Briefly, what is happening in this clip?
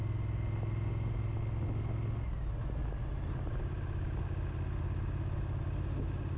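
Triumph Street Twin's 900 cc parallel-twin engine and exhaust under way.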